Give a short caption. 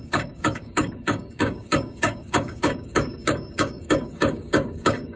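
Hammer striking a long bolt to drive it through a Toyota 4Runner's front differential mount bushing.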